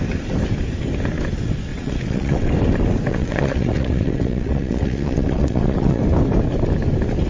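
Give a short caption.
Wind rushing over the microphone of a mountain bike being ridden over a rough, stony dirt track, with tyre crunch and scattered rattles and knocks from the bike over the bumps.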